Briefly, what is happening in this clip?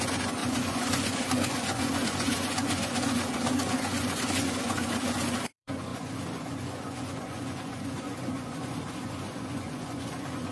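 Commercial planetary stand mixer running steadily, its motor humming as the beater turns in the steel bowl behind the wire guard.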